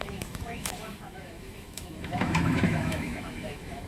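A few sharp clicks, then a wooden desk drawer sliding open with a rough rumble about two and a half seconds in.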